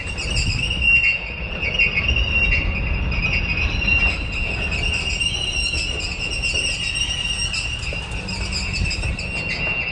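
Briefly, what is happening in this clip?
Freight cars (tank cars and covered hoppers) rolling past on the rails with a steady low rumble.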